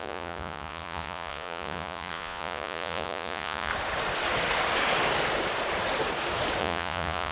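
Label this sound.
river rapids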